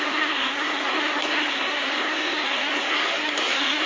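A steady mechanical whir with a faint low hum, as of a small motor or appliance running, holding an even level throughout; a single short click about one and a half seconds in.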